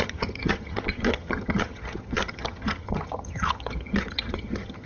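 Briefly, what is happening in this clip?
Close-miked eating of chocolate-coated desserts.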